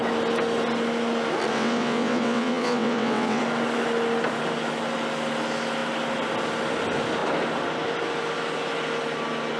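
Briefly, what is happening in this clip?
Caterpillar hydraulic excavator running and working close by: a steady diesel drone with a humming two-note tone that fades in and out as the machine works.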